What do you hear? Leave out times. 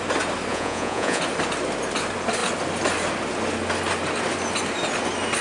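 Stainless-steel passenger cars of VIA Rail's The Canadian rolling past with a steady rumble, their wheels clicking over rail joints and switches.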